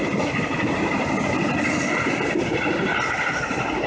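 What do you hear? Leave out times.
Passenger cars of a steam excursion train, Norfolk & Western 611's train, rolling along the rails below, a steady rumbling of wheels on track.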